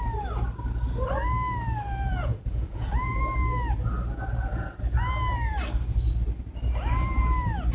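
Young kitten, about a month old, meowing five times in thin, high cries that rise and fall, while it is held and has eye ointment dabbed on its sore eye with a cotton bud.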